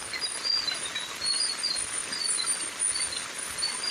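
Monsoon rain falling steadily on foliage and a wet road, with a thin, steady high insect drone and short bird chirps over it.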